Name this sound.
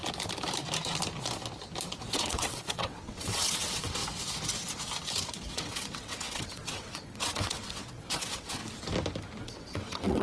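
plastic bag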